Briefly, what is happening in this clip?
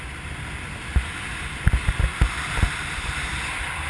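Airflow rushing over the microphone of a camera mounted on a hang glider in flight, swelling and easing in strength.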